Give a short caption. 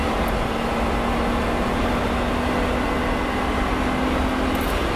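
BMW 135i's N54 twin-turbo inline-six at full throttle on track, heard up close through a microphone under the hood.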